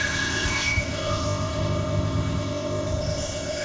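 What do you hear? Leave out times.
FMT Patriot CNC router spindle running, its bit cutting a circle through thick white oak with a steady, high whine over a low rumble.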